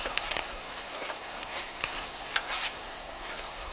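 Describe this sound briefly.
Fabric carry case rustling and crinkling as the rolled-up aluminum tabletop of a camp table is packed into it, with scattered sharp clicks and light rattles from the aluminum pieces, in uneven short bursts.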